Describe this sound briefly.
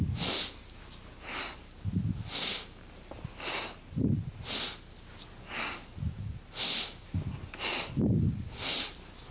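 A woman breathing hard and rhythmically, close to the microphone.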